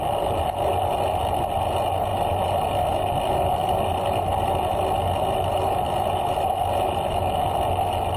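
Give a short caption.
Steady wind and tyre noise from a bicycle rolling along a paved trail at about 11 mph, picked up by a bike-mounted Garmin VIRB action camera; an even rush with no separate events.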